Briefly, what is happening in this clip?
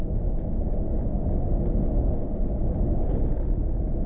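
Steady low rumble inside a Solaris Urbino 18 articulated city bus in service, heard from the driver's cab, with faint light rattles now and then.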